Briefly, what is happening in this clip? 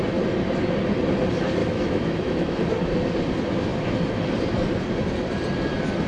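Freight cars of a mixed freight train, tank cars and covered hoppers, rolling past on steel wheels with a steady rumble on the rails.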